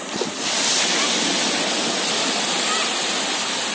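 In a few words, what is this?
ocean waves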